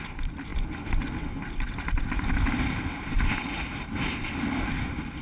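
Wind rumbling on a wearable camera's microphone while the wearer walks through dry crop stubble, with uneven footfalls and a couple of sharper thumps about one and a half and three seconds in.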